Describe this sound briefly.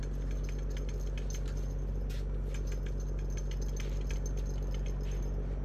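Fishing reel being wound.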